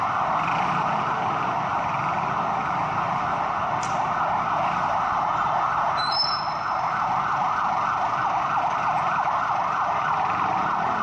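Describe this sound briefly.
Ambulance siren sounding a continuous fast warble.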